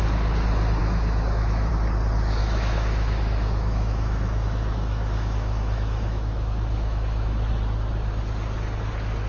Veerweg, Bronkhorst, Netherlands - Bronkhorst Veerpont
Tugboat, Ferry, distant road traffic with siren in distance.
Soundfield Microphone, Stereo decode.